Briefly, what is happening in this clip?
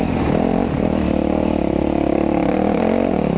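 Dirt bike engine revving up and down repeatedly while riding a trail, its pitch rising and falling with the throttle.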